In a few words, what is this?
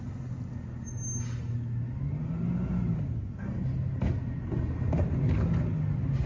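garbage truck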